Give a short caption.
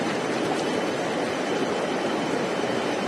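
Steady rush of flowing river water.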